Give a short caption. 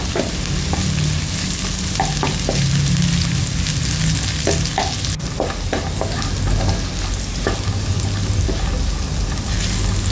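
Chopped garlic, chillies and crispy pork belly sizzling in hot oil in a nonstick wok while a wooden spatula stirs them, with occasional sharp knocks and scrapes of the spatula against the pan. This is the garlic and chillies being stir-fried until fragrant.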